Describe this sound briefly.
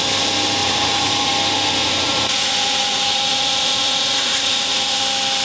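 A band saw cutting through a wooden strip.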